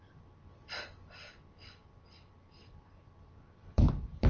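A woman's breathing during the Pilates hundred: five short, hissy breath puffs, about two a second, growing fainter. Near the end come two loud, sharp knocks.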